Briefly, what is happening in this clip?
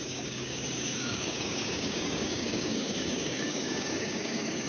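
5-inch-gauge Queensland Rail C17 live-steam model locomotive venting steam.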